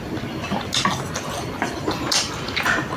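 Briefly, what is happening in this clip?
Close-miked chewing of spicy instant noodles: wet mouth clicks and smacks at irregular intervals.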